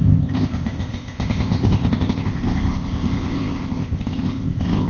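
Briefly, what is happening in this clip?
Small pit bike engine running under heavy load and revving as it tows a car on a strap, heard from inside the towed car, with scattered clicks and clatter.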